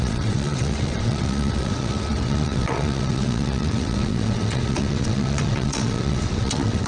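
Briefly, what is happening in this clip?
Sharp plastic clicks as a car's fender liner is worked into place around the wheel arch.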